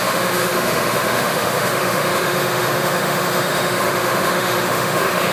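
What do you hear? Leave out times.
Mobile crane's diesel engine running steadily.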